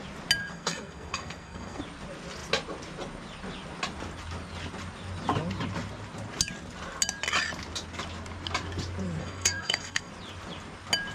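Metal spoon stirring and tossing sliced onion and sea cucumber in vinegar in a white bowl, with irregular clinks of the spoon against the bowl, a few of them ringing briefly.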